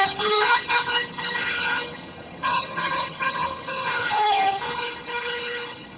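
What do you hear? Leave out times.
Multi-trumpet 'telolet' bus horn playing a tune: held horn notes stepping up and down in pitch, with brief breaks between phrases.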